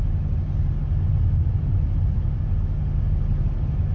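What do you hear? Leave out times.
Truck engine running steadily with a low rumble, heard from inside the cab.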